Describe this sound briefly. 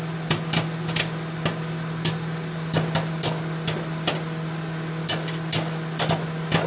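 Popcorn popping in a running microwave oven.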